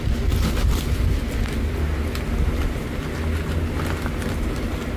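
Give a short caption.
Plastic tortilla bag rustling and crinkling as it is worked open and tortillas are pulled out.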